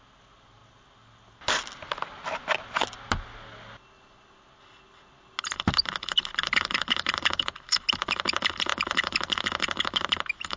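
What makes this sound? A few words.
glass cleaning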